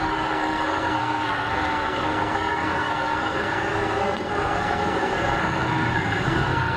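Electric juice extractor running with a steady motor whine as pineapple is fed through it and juiced.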